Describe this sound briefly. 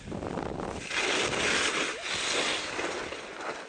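Skis scraping and carving over firm snow through mogul turns, with wind buffeting the microphone.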